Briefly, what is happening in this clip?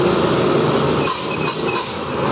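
Engines of heavy vehicles and motorcycles passing on a steep winding mountain road: diesel bus and truck engines with motorcycles among them.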